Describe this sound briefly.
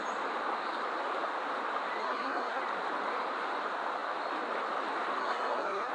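Steady rush of a fast-flowing river running high over its banks.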